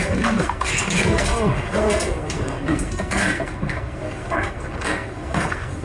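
Metal wire dog crate clicking and rattling as a dog is handled into it, under low indistinct voices.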